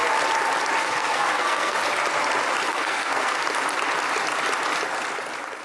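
Crowd applauding steadily, fading out over the last couple of seconds.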